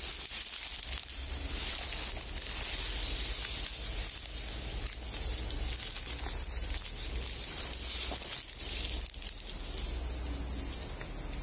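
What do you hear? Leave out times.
Ferns and undergrowth rustling and crackling as people push through them on foot, with many small snaps of fronds and stems. A steady high hiss runs underneath.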